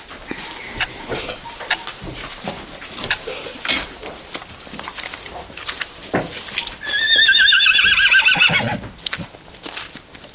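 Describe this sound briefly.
A horse's hooves stepping in an irregular string of sharp clicks.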